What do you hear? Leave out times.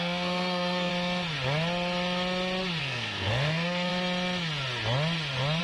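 Husqvarna 395XP two-stroke chainsaw cutting a sengon log.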